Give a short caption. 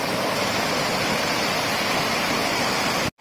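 Small waterfall cascading over stepped sandstone rock: a steady rushing hiss of falling and running water.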